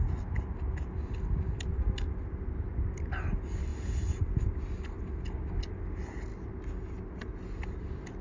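Eating sounds from boiled lobster: many small sharp clicks of shell cracking and chewing, with a short slurp about three and a half seconds in. Under it runs a steady low rumble.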